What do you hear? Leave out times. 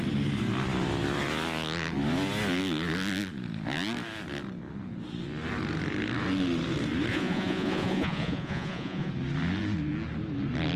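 Four-stroke motocross bikes at speed on a dirt track: the engine pitch climbs, breaks off and climbs again as the riders accelerate, shift and shut the throttle, over and over.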